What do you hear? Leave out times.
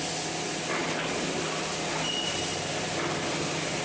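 HVAC duct duplex lock forming machine running, its electric motor and chain drive turning the roll stations: a steady mechanical hum with a constant low tone.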